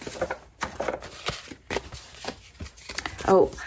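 Paper and card being handled by hand: scattered rustles and soft taps as paper pockets and envelopes are picked up and sorted.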